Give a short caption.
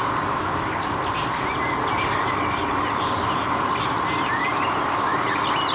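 Wild garden birds singing and calling over steady background noise.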